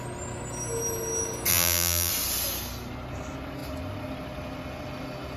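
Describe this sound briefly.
Rear-loader garbage truck idling at the curb.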